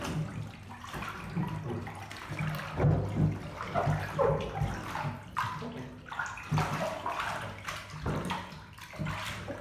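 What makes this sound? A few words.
bathwater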